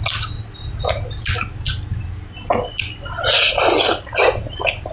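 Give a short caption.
Close-miked eating by hand: wet lip smacks and chewing of pork curry with rice, heard as many sharp wet clicks.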